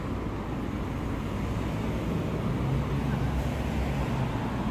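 Steady road traffic passing on a busy multi-lane city street: engines and tyres making a continuous rumble, with a low engine hum growing a little louder around the middle.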